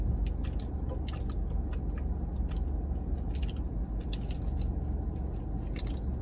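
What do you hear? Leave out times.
A person chewing a dense, soft chocolate bourbon ball close to the microphone: many small mouth clicks and smacks, over a steady low rumble.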